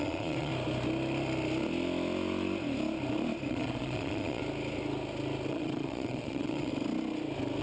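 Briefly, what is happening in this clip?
Honda CRF450X's single-cylinder four-stroke engine running loud under way, its revs rising and falling continuously with the throttle.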